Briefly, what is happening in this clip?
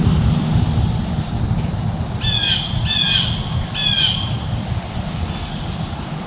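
A bird calling outdoors.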